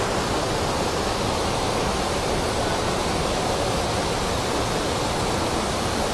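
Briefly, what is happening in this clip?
Shallow rocky river flowing, a steady rush of water over stones.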